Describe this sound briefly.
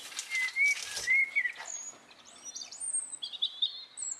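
Small birds singing: short phrases of quick chirps and whistled notes, repeated with pauses between them.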